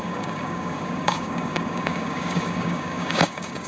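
1994 Chevy S10's 4.3-litre V6 idling as a low steady hum, with a thin steady tone above it. A small sharp click comes about a second in, and a loud sharp knock near the end.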